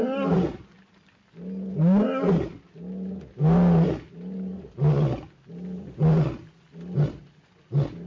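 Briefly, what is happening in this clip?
Male lion roaring: a few low, drawn-out roars.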